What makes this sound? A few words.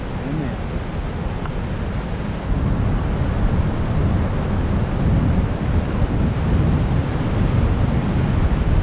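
creek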